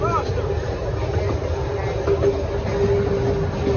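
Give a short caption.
Miniature railway train running along the track, heard from its open carriage: a steady rumble of wheels on rails.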